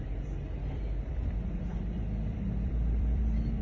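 Double-decker bus engine and low road rumble heard from inside the moving bus, the engine note rising from about one and a half seconds in as the bus picks up speed.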